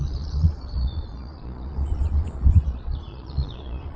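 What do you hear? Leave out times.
Several small songbirds singing and chirping in short, overlapping phrases throughout, over irregular low rumbles and thumps.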